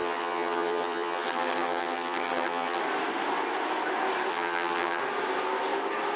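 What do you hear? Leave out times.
Several late model stock car V8 engines racing together around an oval, their pitch rising and falling as they lift and accelerate through the turns.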